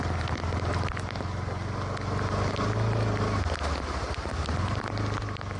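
Bajaj Pulsar motorcycle's single-cylinder engine running as it is ridden slowly on a wet road, rising briefly about three seconds in. Rain ticks and crackles over it.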